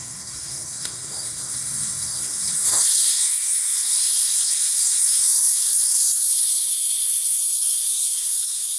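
Prestige aluminium pressure cooker whistling: steam hiss builds over a low hum for about three seconds, then the whistle weight lifts and a loud, high steam whistle blows for about seven seconds, stopping abruptly near the end. The cooker has reached full pressure and is venting steam past the weight.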